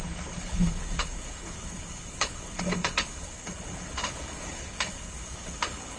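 Sailboat under way: a steady low rumble of wind and water, with about eight irregular sharp ticks from something aboard.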